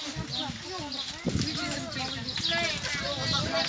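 Overlapping chatter of many children's and adults' voices talking at once, with a sharp knock about one and a half seconds in.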